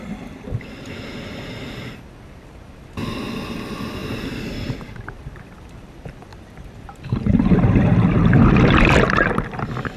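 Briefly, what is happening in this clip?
Scuba diver breathing through a regulator underwater.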